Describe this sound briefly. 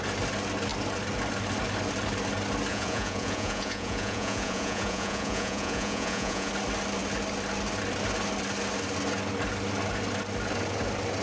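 Milling machine switched on, its milling cutter taking a single pass across a metal block clamped in the vise: steady motor and spindle noise with the scraping of the cut.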